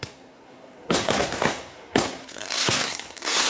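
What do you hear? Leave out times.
Aerial fireworks going off in quick succession.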